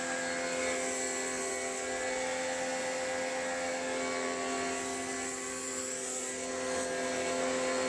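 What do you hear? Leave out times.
Kinshin electric pressure washer running: a steady motor-pump whine with the hiss of the water jet.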